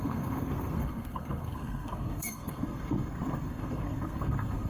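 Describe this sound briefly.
Metal chopsticks clinking against a plate while food is arranged.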